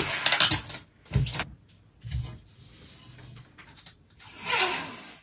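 Protective plastic film being peeled off a 3D printer's glass panel and crinkled in the hands, followed by a couple of soft knocks and a further rustle as the printer's enclosure is handled.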